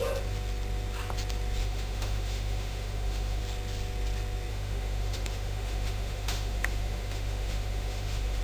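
Steady low electrical hum, with a few faint, scattered ticks and rustles from a metal crochet hook and yarn being worked through single crochet stitches.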